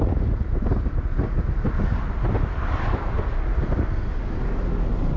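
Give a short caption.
Steady road and engine noise of a moving car, heard from inside the cabin.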